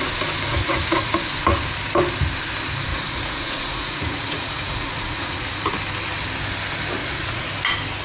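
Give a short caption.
Spinach sizzling steadily in a hot frying pan as it wilts, stirred with a spatula that knocks against the pan now and then.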